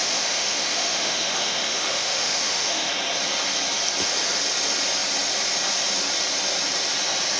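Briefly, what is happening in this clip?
Vintage Japanese kettle at the boil on a gas burner, giving a steady hiss of steam.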